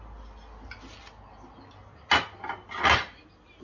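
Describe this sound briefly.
Things being handled on a tabletop during a meal.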